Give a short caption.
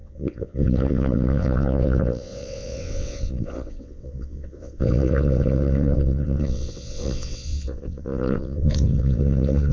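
A diver's breathing regulator underwater.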